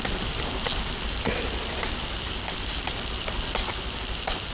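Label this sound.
computer keyboard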